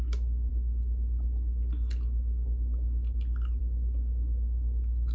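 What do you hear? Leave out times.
Close-miked chewing and small wet mouth clicks of a person eating seafood.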